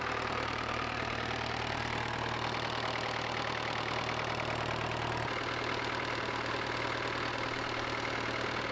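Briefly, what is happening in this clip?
Sabb M4 marine diesel engine running steadily at idle with a fast, even beat, its note shifting slightly a few times. It is running smoothly on its rebuilt mechanical injector pump and new electric lift pump.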